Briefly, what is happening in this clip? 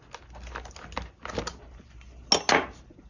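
Small metallic clicks and clinks of a steel nut and bolt being fitted to a battery terminal and tightened with a 10 mm combination wrench.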